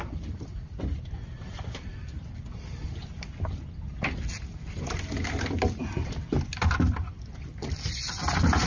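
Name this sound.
plastic bag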